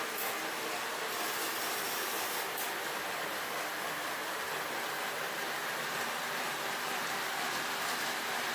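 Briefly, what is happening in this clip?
Model trains running on the layout's track: a steady whirring noise.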